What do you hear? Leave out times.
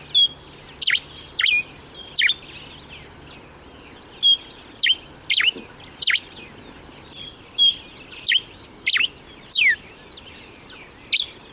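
Diuca finch singing.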